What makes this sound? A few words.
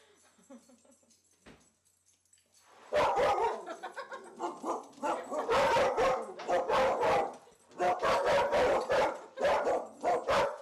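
dog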